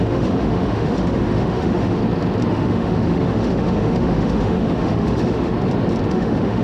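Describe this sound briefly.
Steady road noise inside a moving van's cabin: engine and tyres at cruising speed.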